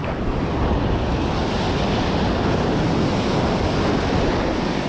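Ocean surf washing up the beach, foaming whitewater swirling around the legs, with wind buffeting the microphone. It gets a little louder about a second in as a wave runs in.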